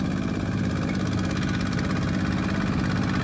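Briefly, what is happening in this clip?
Two-wheel walking tractor's single-cylinder diesel engine running steadily while pulling a loaded trailer through deep mud.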